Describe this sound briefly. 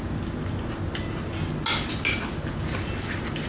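Metal chopsticks clinking against a glass dish: a faint click early.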